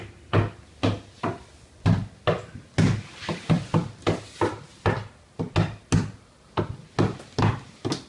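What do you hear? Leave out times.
A toddler's bare hands and knees slapping on hardwood floorboards as he crawls fast.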